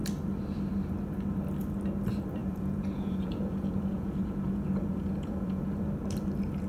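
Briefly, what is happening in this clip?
Close-miked chewing and squishy bites of soft oden pieces such as fish cakes and fried tofu, with scattered clicks of wooden chopsticks against a glass bowl, over a steady low hum.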